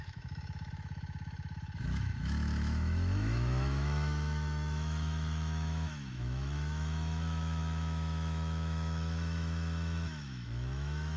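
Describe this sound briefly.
Small Honda four-stroke brush cutter engine running.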